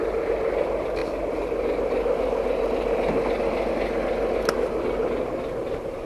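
Steady running of a truck's diesel engine, a little louder in the middle and easing off near the end, with a single sharp click about four and a half seconds in.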